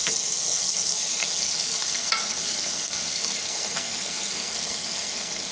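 Raw potato sticks deep-frying in hot oil in a kadhai, just after being dropped in: a loud, steady sizzle that eases slightly as it goes on. A few light clinks of metal against the pan, one ringing briefly about two and a half seconds in.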